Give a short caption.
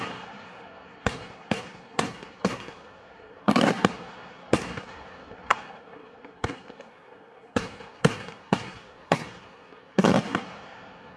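Daytime aerial fireworks.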